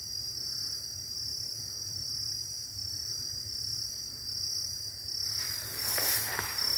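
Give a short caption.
Steady high-pitched insect chorus, an unbroken trill.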